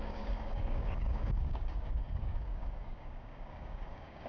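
Johnson outboard motor on a small cabin boat running at low speed while manoeuvring to dock, a low rumble that is stronger for the first three seconds and then eases.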